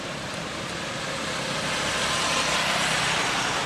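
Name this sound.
traffic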